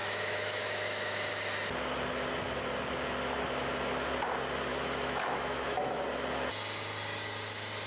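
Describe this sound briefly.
Engine-driven portable band sawmill running and cutting a log into boards: the engine drones steadily under the noise of the blade going through the wood.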